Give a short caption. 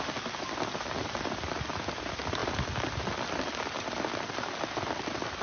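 Steady rain pattering on a surface, a dense even crackle of drops.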